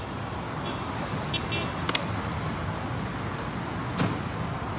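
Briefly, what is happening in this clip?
City street ambience: a steady hum of traffic.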